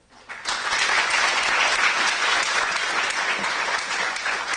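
Audience applauding, starting suddenly about half a second in and keeping up steadily.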